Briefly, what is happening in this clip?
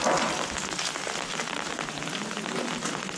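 Gentle rain falling on an umbrella overhead: a steady hiss scattered with many sharp little taps as drops strike the fabric.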